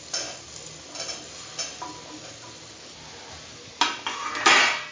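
Chopped green capsicum tipped into a hot kadai of masala-fried potatoes, with a steady sizzle and a few light scrapes. About four seconds in, a long steel spoon scrapes loudly around the pan, stirring.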